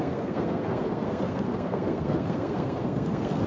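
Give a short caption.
Steady wind buffeting the microphone, a continuous low rushing noise with no breaks.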